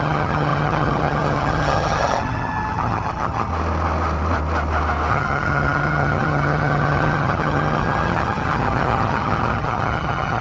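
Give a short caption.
Formula Renault 2.0 race car's 2.0-litre four-cylinder engine running under load from the cockpit, its pitch rising and falling with the throttle.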